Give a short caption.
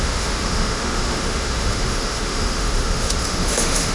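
Low steady rumble of a slowly rolling truck.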